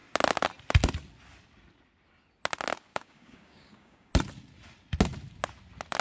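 Aerial fireworks shells bursting overhead: irregular sharp bangs and clusters of crackling pops, the loudest about half a second in, with another run of bangs from about four seconds in.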